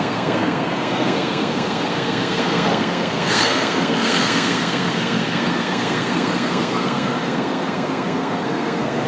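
Two São Paulo Metro Frota L (Alstom/IESA) trains running past each other through a station: a steady rumble of steel wheels on the rails, with a brief high hiss about three and a half seconds in.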